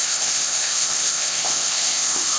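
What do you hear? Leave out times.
Small whole brinjals (baby eggplants) frying in hot oil in a pan, a steady sizzle with no change.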